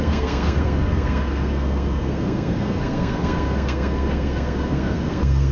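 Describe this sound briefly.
Loud steady drone of a NOAA WP-3D Orion's four turboprop engines heard inside the cabin in flight, with a faint steady whine.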